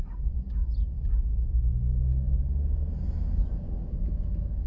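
Car driving along a paved road, heard from inside the cabin: a steady low rumble of engine and tyres, with a faint engine hum coming up in the middle.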